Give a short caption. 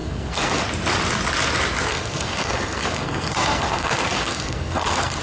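A clear plastic parts bag being snipped open with scissors and crinkled as the plastic pieces inside are handled.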